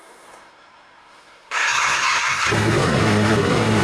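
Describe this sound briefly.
A 2015 Yamaha FZ-07's 689 cc parallel-twin engine, fitted with an aftermarket exhaust, is started on its electric starter.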